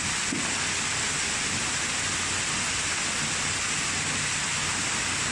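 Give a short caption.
Steady rushing noise of a waterfall pouring into a rock pool.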